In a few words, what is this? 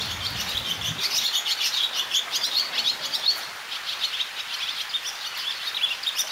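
bird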